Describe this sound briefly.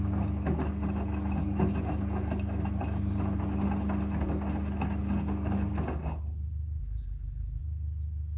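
Midea front-loading washing machine turning its drum during a soak cycle: a steady motor hum with wet clothes tumbling and water sloshing inside.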